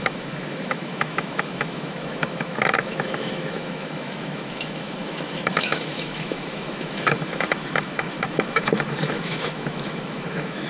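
Scattered small clicks and clinks of climbing gear, likely carabiners and hardware knocking together, with a brief scrape about two and a half seconds in. The clicks come in loose clusters near the start, in the middle and about two thirds of the way through.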